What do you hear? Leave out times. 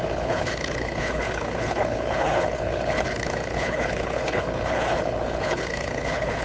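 2000 mW diode laser engraver's stepper motors whining as the head traces an outline, a steady tone that swells and fades with each change of move, with a few small ticks.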